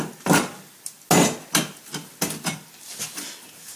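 Crowbar forcing the knob of a locked bathroom door: a series of sharp metal-on-wood knocks and clanks, the loudest about one and a half seconds in, tapering to faint taps. The handle is being broken to open the locked door.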